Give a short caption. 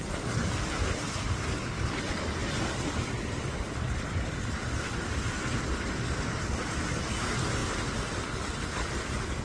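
Wind buffeting the microphone over the wash of choppy waves: a steady rushing noise with a heavy rumble.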